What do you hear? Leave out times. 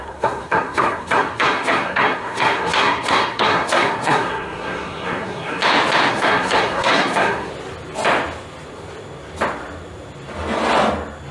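Kitchen knife chopping a red onion.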